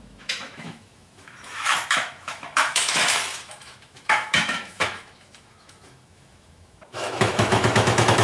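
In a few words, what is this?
sewing machine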